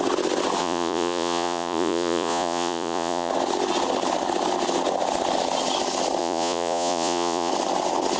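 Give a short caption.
Twin Iveco N67 six-cylinder diesel engines of an 11-metre catamaran running steadily at cruising speed, together with the rush of the churning wake behind the stern.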